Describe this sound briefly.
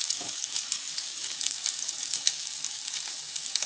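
French toast frying in oil in a frying pan.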